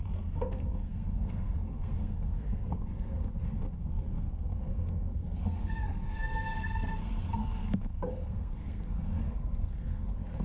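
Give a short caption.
Wind buffeting a bike-mounted action camera's microphone, mixed with the rumble of a cyclocross bike riding over grass and dirt, a loud steady low rumble.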